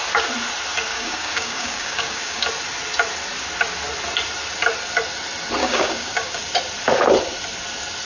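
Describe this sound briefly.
Potato fries deep-frying in hot oil in a stainless steel pot: a steady sizzle with many scattered crackles and pops. A nylon slotted spoon stirs and scoops the fries out, knocking against the pot now and then.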